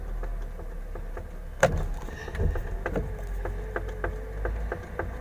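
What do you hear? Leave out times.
Car engine running at low revs while driving, heard from inside the cabin; its drone swells and eases as the pitch slowly rises and falls.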